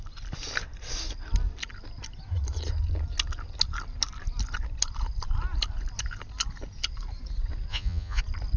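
Close-miked eating of stir-fried snails: chewing and biting sounds, with many sharp clicks of snail shells knocking against each other and against the metal pan as they are picked out by hand.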